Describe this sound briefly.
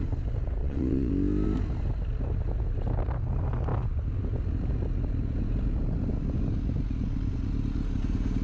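Motorcycle engine running steadily while riding, picked up close by the rider's camera.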